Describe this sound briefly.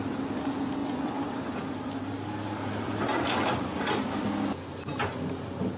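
Steady low mechanical running hum, like a vehicle's.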